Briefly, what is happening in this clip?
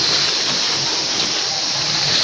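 Outdoor ambience among tall crop plants.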